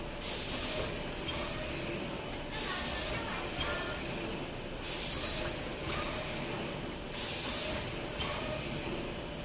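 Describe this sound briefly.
Automatic case-making machine for hardcover book covers running through its cycle: a steady machine hum and clatter.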